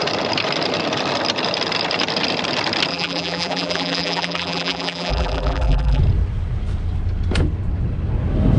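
Sailboat's anchor windlass paying out chain as the anchor is dropped: a steady clatter of rapid clicks, giving way about five seconds in to a deeper low rumble.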